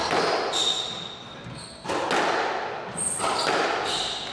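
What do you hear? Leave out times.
Squash rally.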